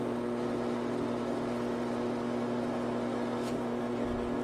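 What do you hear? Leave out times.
Drill press running steadily with its bit boring a hole down into a wooden block, a steady motor hum under the noise of the cutting.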